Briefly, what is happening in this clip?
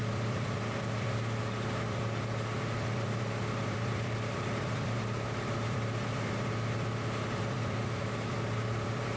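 Inside a 2009 New Flyer D40LFR transit bus cruising at a steady speed: the Cummins ISL straight-six diesel and its exhaust give a loud, bassy, steady drone, with no change in pitch.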